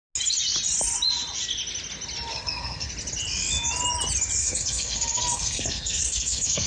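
Dead silence for a moment, then several birds chirping and singing, with a few clear whistled notes, over faint outdoor background noise.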